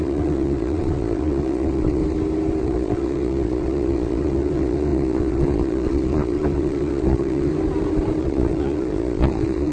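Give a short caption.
Outboard motor of a small aluminium boat running steadily under way, with wind buffeting the microphone.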